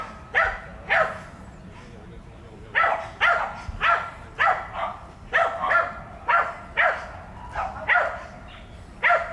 二叭子植物園, Xindian Dist. - Dogs barking
Dogs barking, the stream
Zoom H4n + Rode NT4